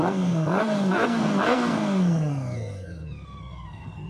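Motorcycle engine revved through a slip-on muffler: the throttle is blipped about four times in quick succession, each rev shooting up and falling back, then the revs drop away and it settles to a steady idle near the end.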